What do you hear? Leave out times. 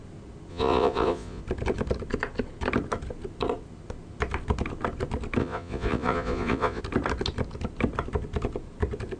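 Typing on a Hansung TFG ART mechanical keyboard fitted with Gateron Aliaz 60g switches and SA Oblivion keycaps: a steady, fast run of keystroke clacks.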